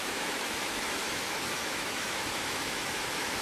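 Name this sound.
river rapids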